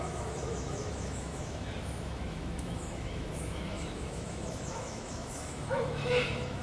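Outdoor garden ambience: a steady low background rumble with faint high bird chirps, and a dog barking once, distant, near the end.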